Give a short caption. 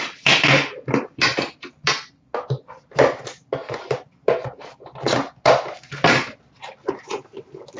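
A metal hockey-card tin being handled and opened on a glass counter: irregular rustles, scrapes and knocks.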